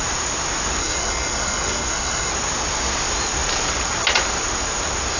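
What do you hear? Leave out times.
Steady background hiss, with faint clicks of a steel O-ring pick working at a pressure washer pump's piston housing to pry out its seals.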